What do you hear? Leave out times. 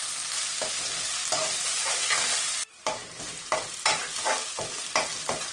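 Crushed ginger, garlic and pepper with curry leaves sizzling in hot oil in a metal kadai, stirred with a metal spatula that clinks and scrapes against the pan.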